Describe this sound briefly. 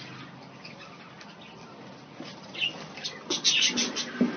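A flock of budgerigars chirping and chattering.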